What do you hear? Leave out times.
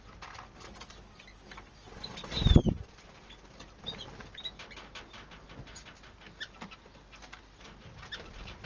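Small aviary finches and canaries giving short, scattered chirps and calls, with wing flutters as birds fly between perches and nest boxes.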